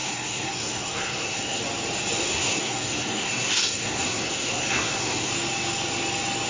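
Motor-driven wood-turning lathe running steadily as two pneumatically pressed sanding wheels sand a spinning turned wooden spindle. A short hiss about three and a half seconds in.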